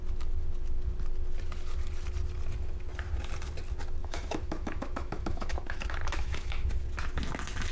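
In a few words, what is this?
stirring spoon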